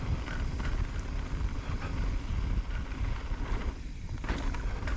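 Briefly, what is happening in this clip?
Mountain bike rolling fast down a dirt and gravel trail: knobby tyres crunching over loose ground and the bike clattering and rattling over bumps, under a steady rush of wind on the microphone.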